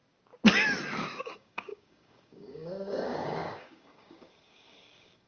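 A sleeping man snoring: a sudden loud snore about half a second in, then a longer one around two and a half seconds in that trails off.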